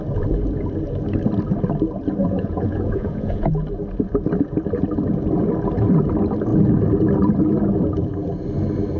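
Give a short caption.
Underwater sound picked up by a diving camera: steady gurgling water noise over a continuous low drone.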